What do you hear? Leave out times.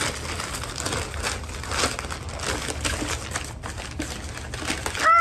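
Gift-wrapping paper crinkling and rustling as a wrapped book is unwrapped by hand.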